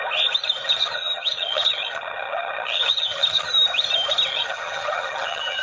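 Novelty singing bird clock playing recorded birdsong through its small speaker: short groups of chirps and quick whistled glides, near the start and again about three seconds in, over a continuous chattering background.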